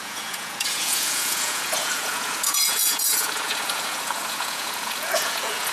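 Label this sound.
frying egg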